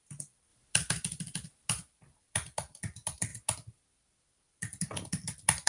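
Typing on a computer keyboard: three quick runs of keystrokes separated by short pauses.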